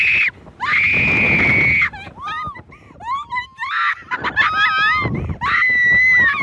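Two women screaming on a reverse-bungee slingshot ride just after launch: two long, high held screams, then shorter wavering yelps and screams mixed with laughter. Wind rushes across the microphone beneath the voices.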